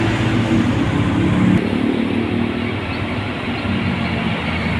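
Steady low hum of a motor vehicle engine, its pitch shifting about one and a half seconds in.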